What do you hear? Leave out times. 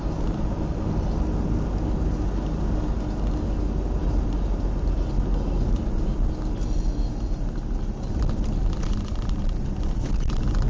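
Engine and road noise of a moving car heard from inside the cabin: a loud, steady low rumble.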